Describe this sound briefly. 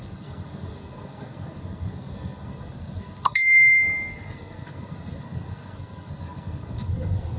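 Steady low rumble of a moving vehicle's road and engine noise, heard from inside.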